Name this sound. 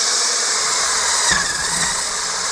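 drill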